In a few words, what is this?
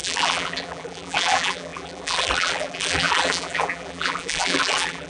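bath water splashing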